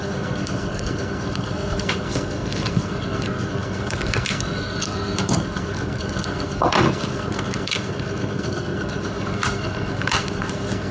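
Scattered plastic clicks and knocks as a Nokia 3110 classic is handled with its back cover off, about eight sharp ones from about three and a half seconds in, the loudest near the middle. A steady hum runs underneath.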